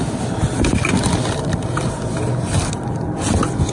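Hands rummaging among items in a cardboard box: cardboard scraping and rustling, with a sharp knock just under a second in. A steady low hum runs underneath.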